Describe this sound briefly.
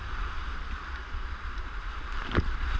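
Whitewater rapids rushing around a kayak, heard close up from the boat, with sharp knocks and splashes from paddle strokes.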